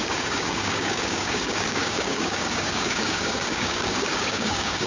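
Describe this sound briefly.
Water from a pond filter's return pipe splashing steadily into the pond, a continuous trickling rush of water.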